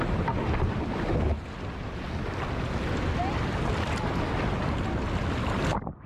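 Rushing whitewater and wind buffeting a kayak-mounted camera as the kayak runs a rapid. About five and a half seconds in, the sound goes suddenly muffled as the camera plunges under the water, then a short loud splash breaks through before it muffles again.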